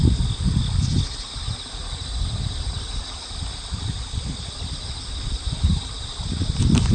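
Wind buffeting the microphone in uneven gusts, over a steady high-pitched chorus of insects in the grass, with a single click near the end.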